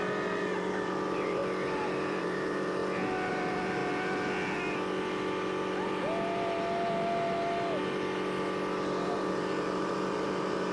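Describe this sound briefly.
Nautique 200 ski boat's inboard engine running at high, steady revs with the boat at speed (around 45 mph), heard close up over the engine cover. The pitch holds level throughout.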